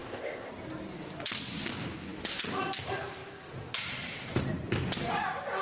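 Kendo exchange: bamboo shinai clacking against each other and on armour, with the thud of stamping bare feet on a wooden floor, a run of sharp cracks from about one and a half seconds in. Fencers' kiai shouts come with the strikes, a long one near the end.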